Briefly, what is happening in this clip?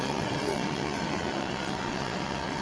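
Flatbed CNC fabric cutter running with a steady machine noise.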